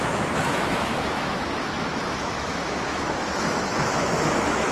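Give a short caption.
Sea waves breaking and washing up the shore.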